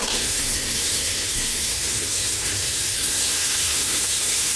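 Grated onion sizzling in hot mustard oil in an aluminium kadhai, with a steel ladle stirring it and knocking once against the pan. The sizzle grows louder about two-thirds of the way in as the freshly relit gas heats the pan.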